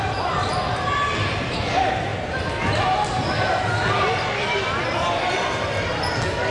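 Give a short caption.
Many voices chattering at once in a gymnasium, spectators and players talking during a break in basketball play, with the hall's echo.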